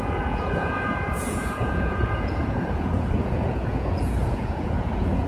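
Steady low rumble of city background noise, with thin high tones coming and going above it.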